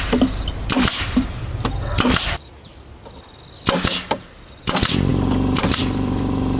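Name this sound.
nail gun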